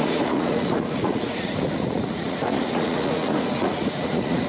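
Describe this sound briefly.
London Underground District line S Stock train rolling slowly past over the junction pointwork.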